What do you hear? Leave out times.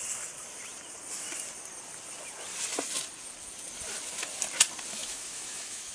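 Elephants moving and feeding in tall grass: scattered rustles and sharp snaps of vegetation.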